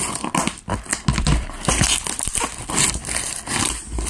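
Brown packing tape and paper wrapping being torn and crumpled by hand while a parcel is opened, a run of irregular crackles and rips.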